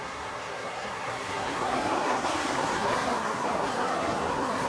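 Road traffic going by: tyre and engine noise of a passing car that swells over the first couple of seconds and then stays loud.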